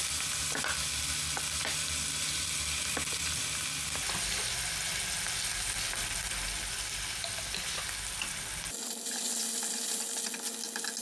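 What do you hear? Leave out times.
Minced meat sizzling as it fries in a hot non-stick frying pan, with clicks of the utensils against the pan as it is stirred.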